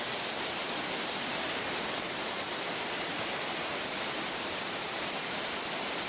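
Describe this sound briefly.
Waterfall.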